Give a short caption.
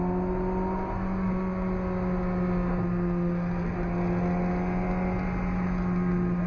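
A Lotus Elise 111R's Toyota 2ZZ-GE 1.8-litre four-cylinder engine, breathing through a Larini exhaust, driven hard from onboard. The revs climb and fall slowly.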